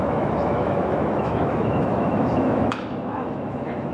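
Ballpark ambience with faint voices in the background, and a single sharp crack about three seconds in as the batter swings at a pitch.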